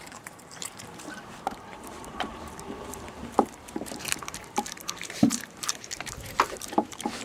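Landseer Newfoundland puppy gnawing a raw chicken leg, wet chewing with sharp crunches, sparse at first and coming faster and louder about halfway through.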